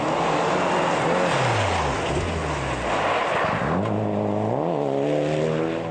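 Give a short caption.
Rally cars at full throttle on a gravel stage, engines revving up and dropping back through gear changes.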